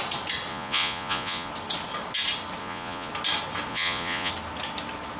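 Irregular metallic clicks and clanks as a steel locking C-clamp is fitted and tightened over square steel tubing and a round bar, about a dozen sharp knocks with a bright ring.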